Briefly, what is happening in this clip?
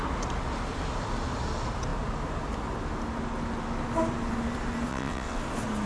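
Street traffic: a steady low rumble of passing cars.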